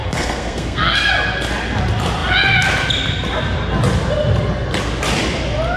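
A badminton rally on a hardwood gym floor: sharp racket strikes on the shuttlecock every second or so, sneakers squeaking and feet thudding on the boards, with voices from the hall.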